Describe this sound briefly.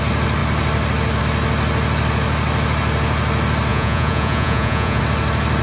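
Hydraulic power unit of a vehicle-shell baler running steadily, a low machine hum like an idling engine.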